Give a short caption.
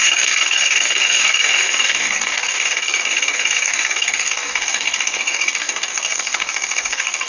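Mamod Minor 1 toy steam engine running fast, a steady high buzzing rattle from the little engine as it vibrates on its base.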